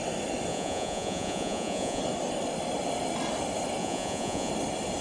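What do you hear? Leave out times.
Camping stove's gas burner running with a steady rushing hiss.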